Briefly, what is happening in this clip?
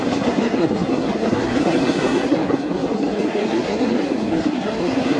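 Freight train rolling past: a steady rumble of steel wheels on the rails, with faint high, wavering ringing tones above it.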